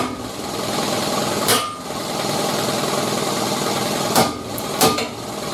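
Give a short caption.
A pump runs steadily to drive the frame machine's hydraulic ram through a pull.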